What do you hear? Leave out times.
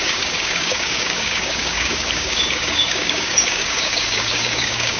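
Shallow water running steadily over a rock ledge and down a small cascade: an even, constant stream sound.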